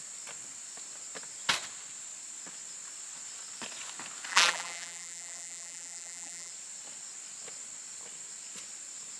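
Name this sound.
insects, machete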